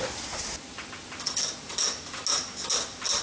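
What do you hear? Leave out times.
Hobby knife scraping and carving soft cuttlefish bone.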